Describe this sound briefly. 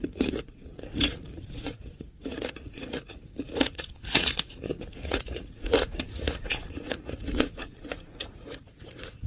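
Close-miked eating sounds: food being bitten, chewed and crunched in an irregular run of sharp clicks, with some scraping.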